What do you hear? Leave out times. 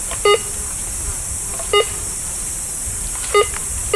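Metal detector sounding short, pitched beeps at uneven intervals.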